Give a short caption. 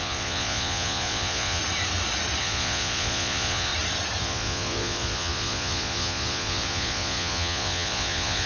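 High-pressure steam jetting from the wand of an Optima CMF diesel steam cleaner onto an air-conditioner condenser coil: a steady, loud hiss with a low rumble beneath it.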